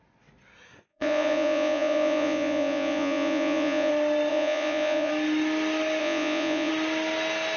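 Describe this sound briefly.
Several bursts of rhythmic rubbing strokes on wood.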